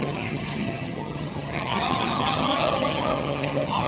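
Voices of players shouting and calling out, echoing around a large indoor sports hall, over the general noise of play; the calls pick up about halfway through.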